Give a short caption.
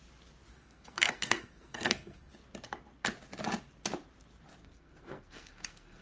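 Plastic jar lids being pressed and snapped onto large glass jars.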